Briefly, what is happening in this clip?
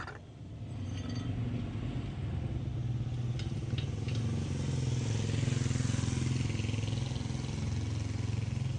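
A low, steady engine hum runs throughout, with a few sharp metallic clinks of steel tire levers against the spoked rim as a dirt-bike front tire is pried off the wheel.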